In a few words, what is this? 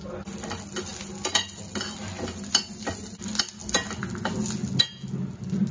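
frying pan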